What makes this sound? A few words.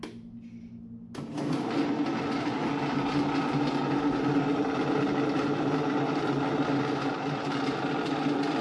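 blender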